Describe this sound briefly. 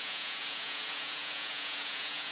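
Atlas Copco GA 315 VSD FF oil-injected rotary screw air compressor running under load at about 7 bar outlet pressure: a steady, loud rushing hiss, with a few faint hum tones underneath that shift slightly in pitch.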